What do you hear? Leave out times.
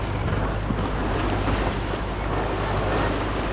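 Wind buffeting the microphone, a steady low rumble, over the rush of waves and spray from a boat under way in a choppy sea.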